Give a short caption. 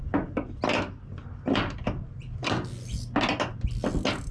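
Irregular metallic clicks and knocks of a 12 mm spanner working the bolt on a bonnet gas strut, over a steady low hum.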